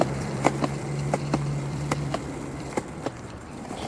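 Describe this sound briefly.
Plastic penny board rolling on pavement, its wheels clacking irregularly over cracks and grit.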